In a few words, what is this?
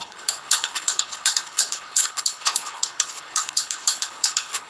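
ratchet wrench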